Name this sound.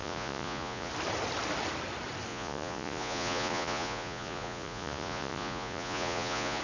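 ocean waves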